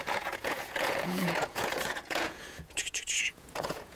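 Carded Hot Wheels cars being handled and pulled out of a cardboard shipping case: plastic blister packs and card backs rustling, scraping and clicking against each other and the box.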